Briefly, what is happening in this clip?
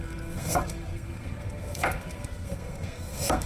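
Chef's knife slicing a carrot into rounds on an end-grain wooden cutting board.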